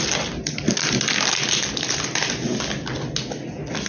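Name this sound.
wrapper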